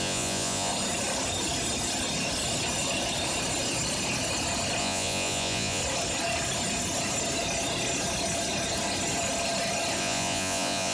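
Excavator-mounted FINE Breaker EX-Drill 300 hydraulic rock drill running and drilling into rock: a loud, steady, rapid metallic rattle of hammer blows.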